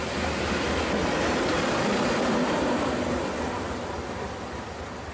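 GE B23-7 diesel locomotive running light passes close by: the chug of its 12-cylinder FDL prime mover over the rumble of its wheels on the rails. It grows louder to a peak about one and a half to two and a half seconds in, then slowly fades as it moves away.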